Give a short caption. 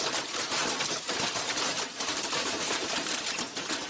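Front-loading washing machine on a violent unbalanced spin, banging and rattling loudly as it shakes itself apart.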